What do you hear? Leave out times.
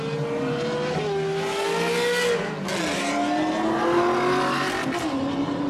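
Supercar engines pulling away one after another, each rising steeply in pitch through the gears and dropping back at every upshift, several cars overlapping.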